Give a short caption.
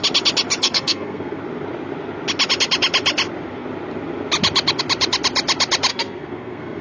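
Ringneck parakeet chicks giving begging calls.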